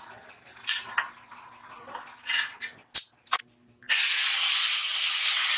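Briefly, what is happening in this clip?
Light clicks and taps of a hacksaw blade and marker against a 5 mm steel plate.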